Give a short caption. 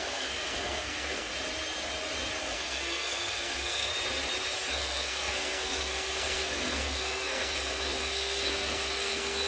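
Electric hand mixer running steadily, its beaters whisking a creamy mixture in a plastic jug.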